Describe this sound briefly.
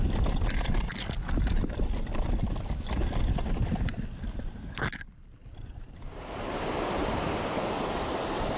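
Gusting, rumbling wind noise on the microphone with many sharp clicks and rattles.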